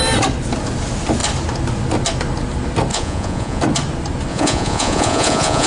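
Brother embroidery sewing machine starting an embroidery run: a short beep as Start is pressed, then sharp mechanical clicks about once a second that come faster after about four and a half seconds in, with a steady motor hum joining in.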